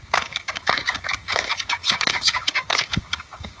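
A pony trotting with a rider: an irregular run of sharp clicks and knocks from its hooves and saddle tack, about two or three a second.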